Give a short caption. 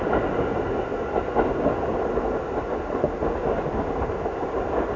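EN57 electric multiple unit running past: wheels clicking over rail joints.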